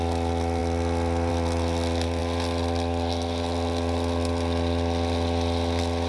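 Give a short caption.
Petrol brush cutter with a metal blade running steadily as it cuts overgrown grass and weeds.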